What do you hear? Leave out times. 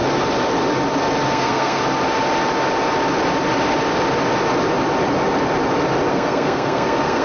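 Engine and propeller of a single-engine aerobatic plane in flight, heard from inside the cockpit.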